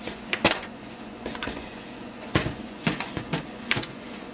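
Computer case's plastic front panel being pressed back onto the metal chassis: several separate sharp clicks and knocks as it snaps into place.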